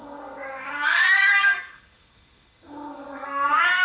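Female cat in heat giving two long meowing calls, each rising and then falling in pitch, with a short pause before the second one starts. She has just been spayed but still has hormones in her body, so the heat goes on.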